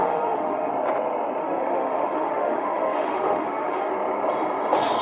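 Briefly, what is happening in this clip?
Volvo FE bin lorry's diesel engine running steadily at the kerb.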